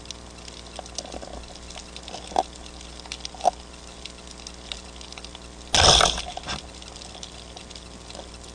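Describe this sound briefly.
Underwater ambience: faint scattered clicks and crackling.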